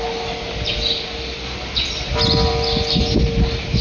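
A steady mid-pitched hum with a few overtones, held throughout and swelling in the second half, with some low rumbling bumps about two and a half seconds in and a few faint high bird chirps.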